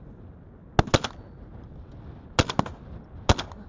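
Shotgun fired at ducks in flight: a quick pair of sharp shots about a second in, then another shot with smaller cracks after it, and one more shot near the end.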